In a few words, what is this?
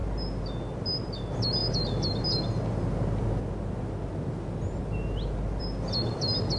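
songbird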